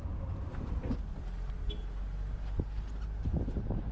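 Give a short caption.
Road rumble and wind buffeting on the microphone of a camera riding on a jet ski towed on its trailer, with a few short clunks and rattles.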